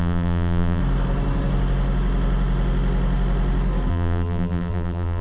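Kubota HST tractor's diesel engine running steadily, heard from inside the cab; about four seconds in its note drops and changes as the engine speed is changed.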